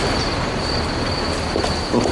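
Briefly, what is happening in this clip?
Crickets chirping in one steady, high trill.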